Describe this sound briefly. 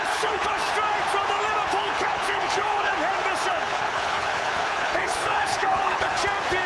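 Large football stadium crowd singing and chanting loudly together in celebration after a goal, a dense mass of many voices with scattered sharp claps.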